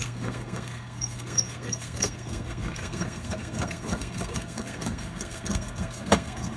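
Scattered light taps, clicks and handling noises from hands working in a stripped car cabin, over a steady low hum. There is a sharper click right at the start and another about six seconds in.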